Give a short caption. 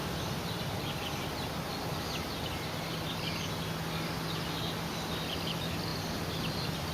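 Distant birdsong: a steady stream of short, high chirps and trills, over a low hum that comes and goes.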